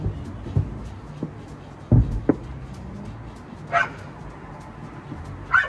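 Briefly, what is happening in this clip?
Fireworks booming in the distance.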